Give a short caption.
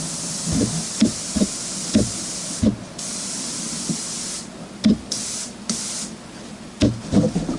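Airbrush hissing as compressed air blows through it.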